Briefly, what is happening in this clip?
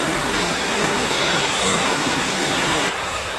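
Outdoor ambience.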